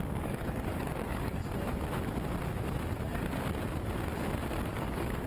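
Steady rush of air over a glider's canopy in flight, heard from inside the cockpit as an even, mostly low rumble with wind buffeting the microphone.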